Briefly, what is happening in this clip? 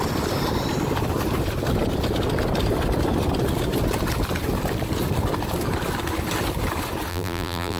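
Sled runners scraping over packed snow on a downhill run.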